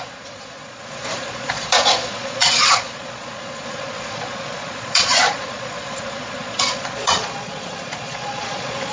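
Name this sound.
wok stirring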